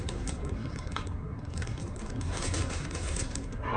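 Plastic packaging and a cardboard box being handled during unpacking: light crinkling, rustling and small clicks. Near the end, a steady pitched tone is held for about a second.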